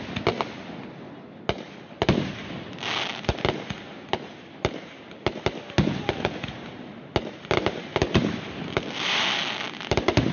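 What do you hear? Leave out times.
Aerial fireworks bursting in the sky: a continuous run of sharp reports and crackling.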